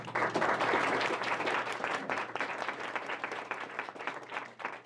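Audience applauding: dense clapping that breaks out just after the start, is fullest in the first couple of seconds, then thins to scattered claps.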